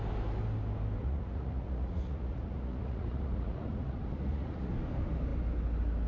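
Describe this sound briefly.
Busy city street traffic.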